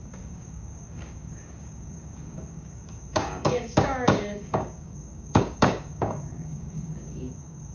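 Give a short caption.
A 15-ounce titanium Stiletto framing hammer driving duplex nails into a wooden board: a few irregular strikes a little way in.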